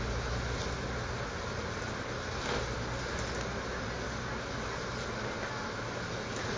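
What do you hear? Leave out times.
Dennis Trident three-axle double-decker bus heard from inside while driving: its diesel engine and drivetrain run steadily, the engine note shifting several times as it accelerates and changes gear.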